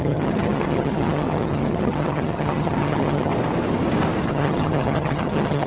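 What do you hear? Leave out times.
Car driving.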